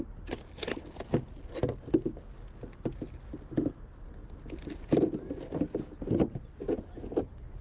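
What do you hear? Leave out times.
Irregular close knocks, taps and rustles of handling noise as the camera and clothing move about.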